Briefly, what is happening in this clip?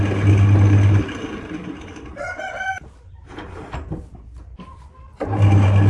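Wood lathe running with a steady motor hum.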